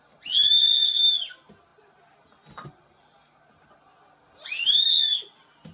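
A baby shrieking angrily: two long, high-pitched screeches about four seconds apart, each sliding up in pitch as it starts.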